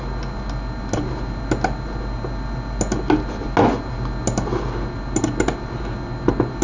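Computer mouse and keyboard clicking: scattered, irregular short clicks, some in quick pairs and triplets, with one much sharper, louder click about three and a half seconds in.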